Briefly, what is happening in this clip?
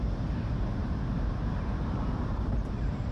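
City traffic noise, a steady even rumble.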